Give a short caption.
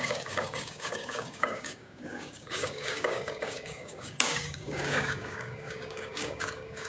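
Irregular clicks, scrapes and rubbing from handling wiring: stiff insulated electrical wires being bent by gloved hands and fitted into a submeter's metal screw terminals, with a hand tool clicking against the terminal block.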